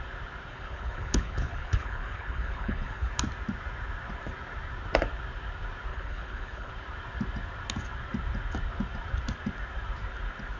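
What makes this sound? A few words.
computer mouse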